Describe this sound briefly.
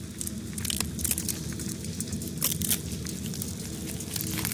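Amplified irregular crackling and clicking from a butterfly pupa as the adult breaks out of its case, over a steady low hum.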